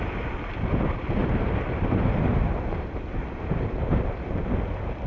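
Jeep Grand Cherokee running at low speed on packed snow, a steady low rumble mixed with wind buffeting the microphone.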